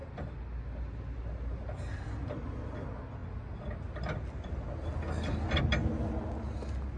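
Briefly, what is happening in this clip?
Metal clinks and clanks, short and irregular, as a pipe wrench and the loosened nut are worked off a trailer hitch ball.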